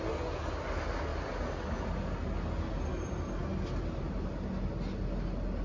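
N class diesel-electric locomotive, an EMD two-stroke V12, running steadily as it pulls its train out and passes close by, its engine hum fading as the passenger carriages follow, rolling over the track with a steady rumble.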